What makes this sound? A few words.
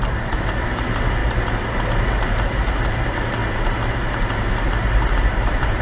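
computer mouse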